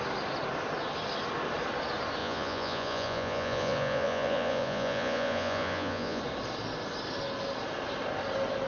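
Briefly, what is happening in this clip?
Road traffic.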